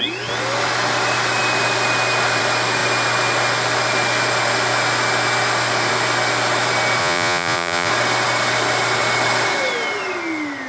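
Dreamebot D10 Plus auto-empty base's suction motor emptying the docked robot vacuum's dustbin. It spins up with a rising whine, runs steadily for about nine seconds, then winds down with a falling whine near the end.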